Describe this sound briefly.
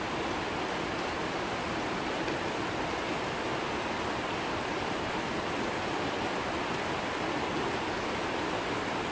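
Heavy tropical rain pouring steadily onto dense rainforest foliage and banana leaves, a constant even hiss.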